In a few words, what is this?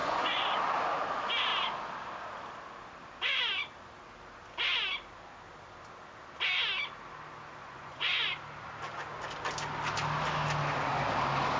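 squirrel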